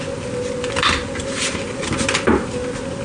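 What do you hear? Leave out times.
A deck of tarot cards being shuffled by hand.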